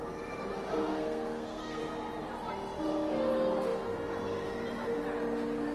Shopping Aricanduva - Avenida Aricanduva - Jardim Marilia, São Paulo - SP, Brasil - Pianista em uma praça de alimentação
Gravação de um pianista feita na praça de alimentação do Shopping Interlar Aricanduva no dia 06/04/2019 das 19:47 às 19:57.
Gravador: Tascam DR-40
Microfones: Internos do gravador, abertos em 180º